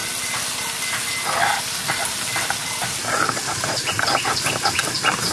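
Dry-roasted cumin seeds being ground on a stone grinding slab (sil-nora), the hand stone scraping back and forth in quick repeated strokes, stone on stone. The strokes grow busier about halfway through.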